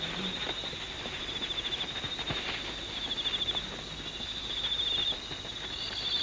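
Night insects trilling: a steady high trill that pulses rapidly, with a second, higher trill joining near the end and faint scattered clicks beneath.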